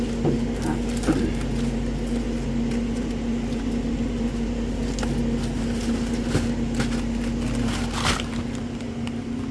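Steady hum of supermarket freezer cabinets, with a few faint knocks and a brief rustle about seven and a half seconds in as a glass freezer door is opened and a pizza box taken out.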